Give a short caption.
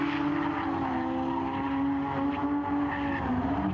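Two drift cars sliding in tandem: their engines rev up and down over and over as the throttle is worked through the slide, over the steady noise of tyres skidding on the asphalt.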